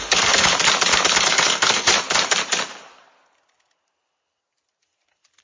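Rapid gunfire in a double magazine dump: many shots in quick succession, stopping abruptly about three seconds in.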